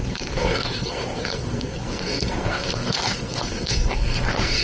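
A person biting into and chewing a whole pizza: scattered short, crunchy mouth sounds, the loudest about three seconds in.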